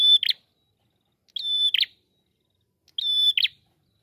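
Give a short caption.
Ashy tailorbird (prenjak kepala merah) singing a steady series of loud, short whistled notes, each clipped off with a quick downward flick.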